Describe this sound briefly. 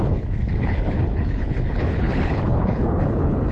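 Wind rumbling on an action camera's microphone during a fast ski descent, with the hiss and scrape of skis on packed groomed snow that swells and eases with each turn.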